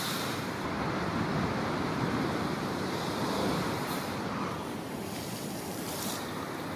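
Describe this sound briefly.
Heavy storm surf breaking against a sea wall: a continuous rushing noise that swells and eases, with wind blowing across the scene.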